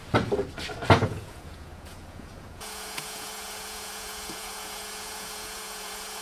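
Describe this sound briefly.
A wooden door being handled and shifted on a workbench.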